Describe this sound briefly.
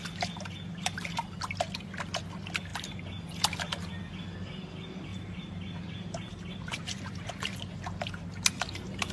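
Irregular small splashes and drips of water in a stone basin as a puppy dabbles at it with its paws and muzzle, over a steady low hum.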